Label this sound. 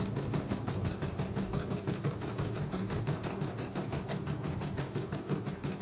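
embroidery machine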